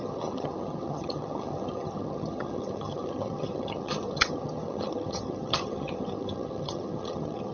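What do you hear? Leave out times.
Close-up chewing and mouth sounds of a person eating rice and fried milkfish with the fingers: scattered soft clicks and smacks. A steady low hum runs underneath.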